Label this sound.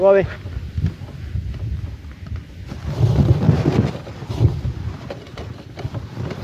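voice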